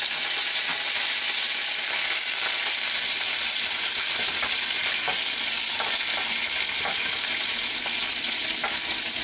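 Curry leaves, fennel seeds and dried red chillies sizzling in hot oil in a steel kadai as they are stirred with a spatula: a steady hiss with a few faint crackles, the tempering for a coconut-milk sodhi.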